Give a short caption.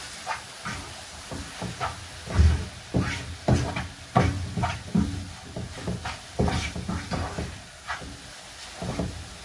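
Wooden spatula stirring and scraping a thick semolina toffee mixture around a non-stick frying pan.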